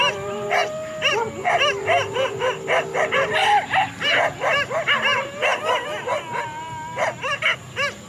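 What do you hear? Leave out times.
A group of dogs barking and yapping rapidly and continuously, with drawn-out, wavering cries mixed in.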